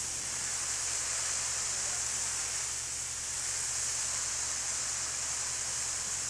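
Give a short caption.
Pressurised stream of FEM-12 SC extinguishing agent spraying onto burning titanium powder, a steady hiss of spray and steam that starts suddenly.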